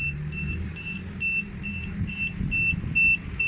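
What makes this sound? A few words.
forklift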